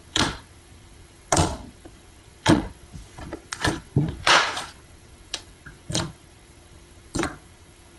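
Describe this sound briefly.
Pink slime worked by hand.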